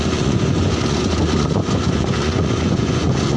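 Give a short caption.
A vehicle moving steadily along a paved road, with a continuous low rumble of engine and road noise.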